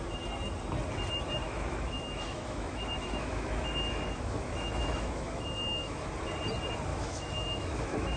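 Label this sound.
warning beeper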